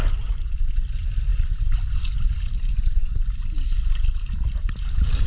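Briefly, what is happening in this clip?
Water gurgling and sloshing around the camera, over a steady deep rumble.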